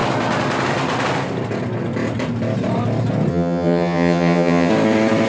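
Modified motor scooter engine being revved hard: a rattling, crackly run that about three and a half seconds in rises in pitch and holds at high revs.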